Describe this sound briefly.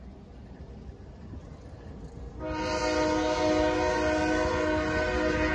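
Multi-tone air horn of a CSX GE freight locomotive sounding a series of loud blasts.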